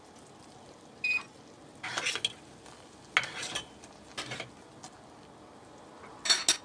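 A metal spoon clinking and scraping against a stainless steel pot while stirring, in several brief strikes spread out, the last two close together near the end.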